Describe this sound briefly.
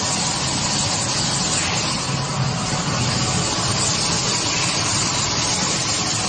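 Automatic two-colour LED screen printing machine for cosmetic jars running: a steady mechanical hum with a constant hiss over it.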